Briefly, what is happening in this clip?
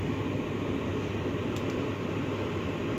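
Steady low drone inside a stationary Volkswagen Touareg 7L's cabin.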